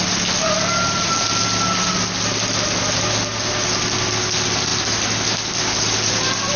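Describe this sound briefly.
Steady rain falling on wet pavement, many individual drops ticking close by, over a steady low hum.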